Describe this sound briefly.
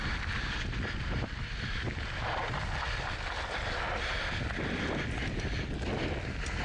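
Wind rushing over the camera microphone while a mountain bike rides dry dirt singletrack. Under it, the tyres crunch over dirt and small rocks and the bike rattles.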